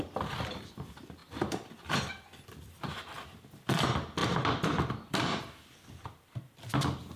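Metal U-shaped handle tubing knocking and clunking against a lawn spreader's frame as it is worked into place, a string of knocks with the loudest bunched together from about four to five and a half seconds in.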